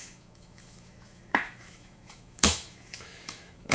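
Baseball trading cards handled and flipped through by hand, with a few sharp clicks as the cards snap and tap against each other; the loudest comes about two and a half seconds in.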